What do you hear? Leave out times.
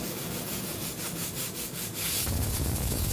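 Aluminium pressure cooker whistling.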